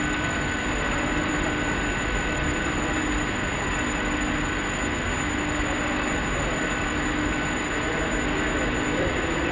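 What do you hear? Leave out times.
Steady industrial machinery running, a constant hum with a few fixed tones over a wash of noise.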